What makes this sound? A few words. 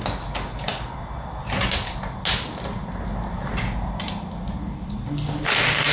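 3D print removal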